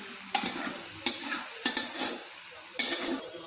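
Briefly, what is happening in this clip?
Chopped onion and garlic sizzling in hot oil in an aluminium kadai, stirred by a steel spatula that scrapes and clinks against the pan.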